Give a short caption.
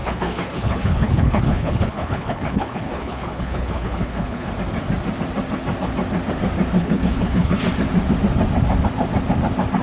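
A railway locomotive working close by.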